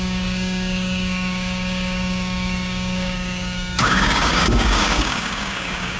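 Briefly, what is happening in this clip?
An electric water pump hums steadily on the homemade V12 race engine.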